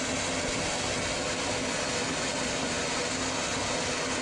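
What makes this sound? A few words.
fountain firework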